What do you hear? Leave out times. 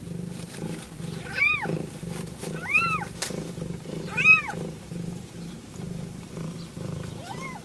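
Newborn kittens mewing.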